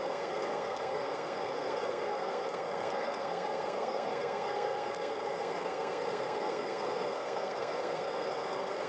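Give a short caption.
MSR Dragonfly liquid-fuel camp stove burning steadily at full flame under a frying pan, an even rushing roar.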